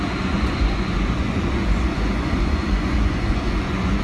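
Boeing 757-300's Rolls-Royce RB211 turbofan engines running, heard from inside the cabin as the jet rolls onto the runway: a steady deep rumble with a faint high whine.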